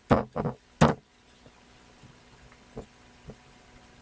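Computer keyboard keystrokes: about five quick, loud key clicks as the last letters of a search and Enter are typed, followed by two faint clicks near the end.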